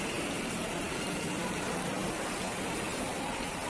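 Tiered decorative fountain: water falling from its bowls and splashing steadily into the basin.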